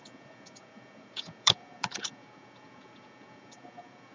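Computer keyboard keystrokes: scattered soft key taps, with a louder run of a few keystrokes about one and a half to two and a half seconds in.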